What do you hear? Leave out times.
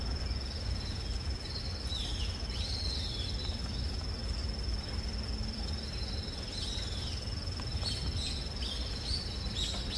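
A steady, high-pitched insect trill, with birds chirping on and off beneath it and a low background rumble.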